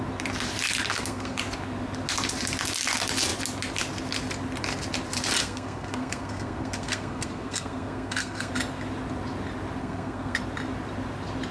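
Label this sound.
plastic bag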